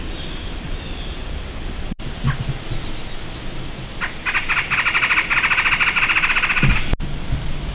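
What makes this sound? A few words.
animal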